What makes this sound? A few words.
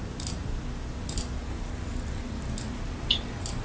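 computer mouse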